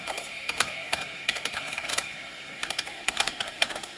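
Computer keyboard keys clicking in quick runs of typing, with a short pause a little over two seconds in.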